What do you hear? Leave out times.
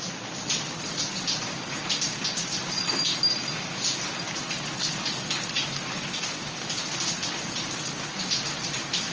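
Steady rain, with many drops pattering densely and evenly.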